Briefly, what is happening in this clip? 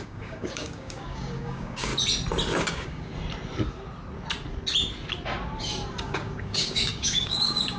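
Metal fork and spoon clinking and scraping against a ceramic plate during eating, in short irregular clicks.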